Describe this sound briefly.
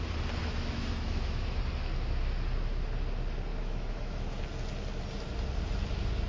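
Steady motor-vehicle noise: a low running drone with faint steady hum tones, swelling now and then.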